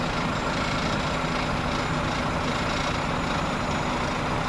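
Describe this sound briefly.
Heavy tractor unit's diesel engine running steadily as it slowly hauls a long multi-axle heavy-haul trailer past, with the rumble of its many wheels. Four short hisses of air, typical of air brakes, break through the drone.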